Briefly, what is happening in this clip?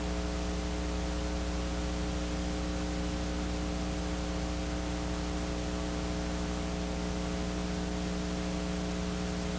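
Steady electrical mains hum, a low drone with a row of fainter higher tones above it, over an even hiss. It is unchanging throughout, with no crowd, whistle or game sound audible.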